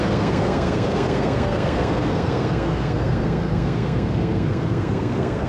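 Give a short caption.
Steady rushing noise of wind and surf, with a low steady drone underneath.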